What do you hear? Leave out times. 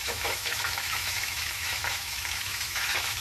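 Food frying in oil in a stainless saucepan on the stove: faint, steady sizzling with small crackles, over a low steady hum.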